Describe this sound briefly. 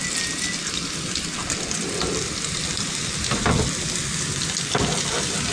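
Food sizzling as it fries in a pan.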